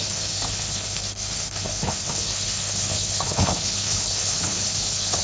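Chopped onion sizzling as it is scraped off a plate into hot avocado oil in a frying pan, with scattered light taps as pieces drop in. A steady low hum runs underneath.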